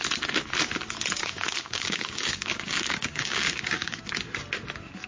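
Thin clear plastic bag crinkling as hands open it and pull toy parts out; the dense crackle eases off about four and a half seconds in.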